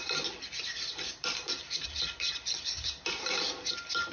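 A spoon clinking and scraping against a bowl as it stirs a thick yogurt marinade, in quick, irregular strokes.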